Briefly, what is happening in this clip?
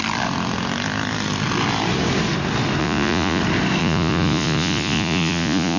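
Several motocross bikes' engines running hard and passing by, with the pitch climbing and dropping over and over as the riders open and close the throttle.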